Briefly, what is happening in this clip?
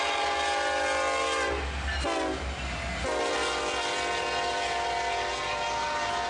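Locomotive air horn sounding a long blast, a short blast.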